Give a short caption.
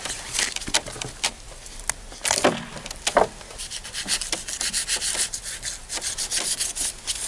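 Knife cutting through a raw lamb carcass, with meat rubbing and scraping on a wooden table. Several dull knocks on the wooden tabletop as the meat is handled.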